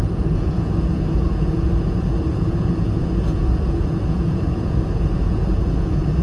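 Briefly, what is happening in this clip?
Boeing 747-400 taxiing, heard from inside the cabin over the wing: a steady low engine hum and rumble at taxi power, with no change in level.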